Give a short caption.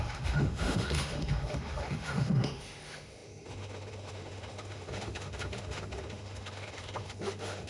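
A silicone whisk stirring a thin cornflour-sugar-water mixture in a nonstick saucepan on the heat, being worked until it thickens: liquid sloshing against the pan.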